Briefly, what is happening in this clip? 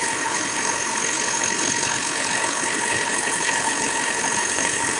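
Compressed-air cup spray gun hissing steadily as it sprays clear lacquer, with a steady machine whine underneath.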